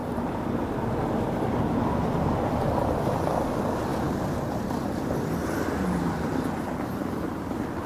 berlin nikolassee, station
recorded nov 14th, 2008.